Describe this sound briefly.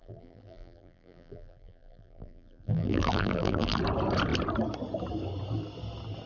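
Scuba diver's regulator breathing heard underwater.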